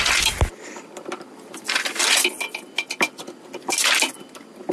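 Large plastic transparency film sheets rustling as they are handled and flipped over, three short rustles about two seconds apart.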